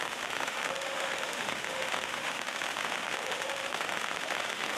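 Steady rain, with many sharp ticks of drops striking close to the microphone.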